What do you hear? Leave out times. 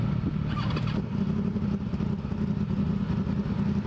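Several sport motorcycles idling together in a steady low rumble.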